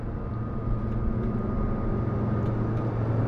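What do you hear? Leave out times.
Volvo FH hydrogen fuel-cell electric truck driving slowly, with a steady electric hum and tyre noise and no diesel engine sound.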